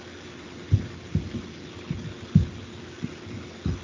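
Muffled low thuds at irregular intervals, about six in four seconds, over a faint steady hum: a computer being handled and clicked close to its microphone while a presentation is brought up for screen sharing.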